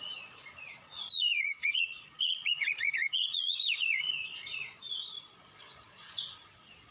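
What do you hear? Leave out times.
Oriental magpie-robin singing.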